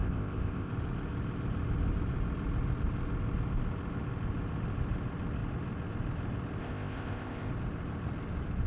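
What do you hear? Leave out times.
Large diesel farm tractor engines running at steady revs, with a steady mechanical whine over the engine note.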